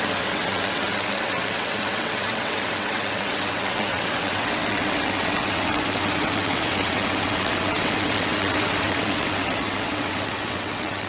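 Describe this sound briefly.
Farmall Super A tractor's four-cylinder petrol engine idling steadily after a cold start.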